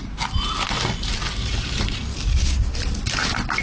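Rustling and crinkling of a milk-powder carton's packaging being handled and tipped to pour, with scattered sharp clicks and taps.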